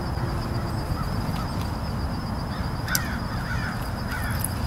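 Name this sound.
bird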